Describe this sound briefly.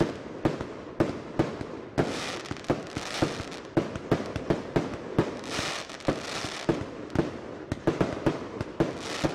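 A 100-shot, 30 mm fireworks cake firing continuously.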